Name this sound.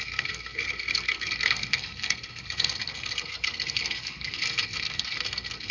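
rain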